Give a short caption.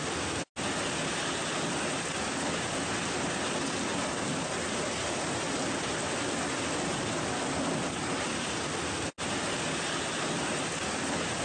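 Heavy rain pouring down in a steady, dense hiss.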